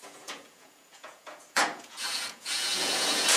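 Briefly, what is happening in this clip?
A few sharp metallic knocks and clatters as a sheet-metal cover plate is fitted onto a microwave's metal casing.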